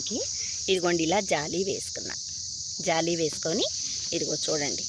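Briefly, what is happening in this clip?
Steady high-pitched chirring of an insect chorus, crickets, sounding without a break, with a person's voice talking in short stretches over it.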